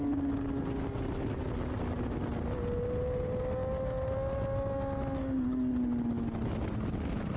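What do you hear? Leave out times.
2014 Kawasaki ZX-10R's inline-four engine at track pace, heard from an onboard camera.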